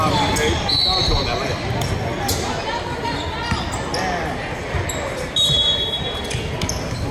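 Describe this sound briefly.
A basketball being dribbled on a hardwood court, repeated thuds that echo in a large gym. Indistinct voices of players, coaches and spectators run under it, with a few brief high-pitched squeaks.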